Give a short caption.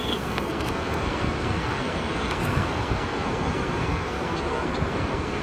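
Steady wind and surf noise on an open beach.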